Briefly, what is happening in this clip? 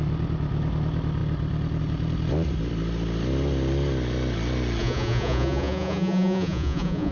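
Suzuki GSX-R1000 K8 inline-four engine running at low revs as the bike rides off slowly.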